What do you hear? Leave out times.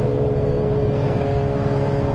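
Suzuki GSX-R sportbike's engine heard from on board, running at a steady, unchanging pitch as the bike cruises.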